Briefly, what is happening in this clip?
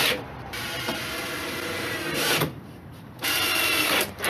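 Makita cordless drill running in several short bursts into an OSB wooden box.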